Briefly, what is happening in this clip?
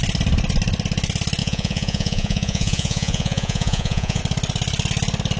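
An engine running steadily with a rapid, even beat that does not change.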